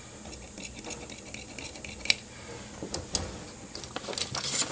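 Large tailor's shears cutting through suit-trouser fabric on a cutting table: soft snipping with scattered sharp clicks of the blades and handles, a louder click a little past two seconds and a cluster of clicks near the end.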